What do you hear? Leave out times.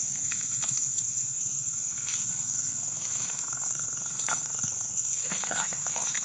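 Steady high-pitched insect chorus, with scattered clicks and light knocks from handling a wire grill rack and knife.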